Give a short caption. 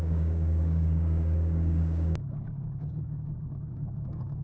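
Yamaha 30 hp outboard motor running under way, a loud steady low drone.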